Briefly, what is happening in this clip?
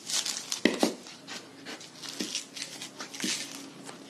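German Shepherd gnawing and tearing at the fibrous husk of a coconut, giving short, irregular crunching and ripping sounds, with panting between bites.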